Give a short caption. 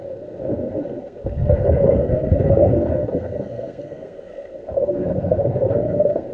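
A scuba regulator's breathing heard underwater through the camera housing.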